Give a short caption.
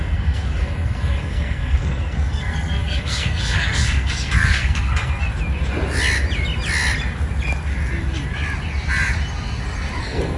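A flock of house crows cawing.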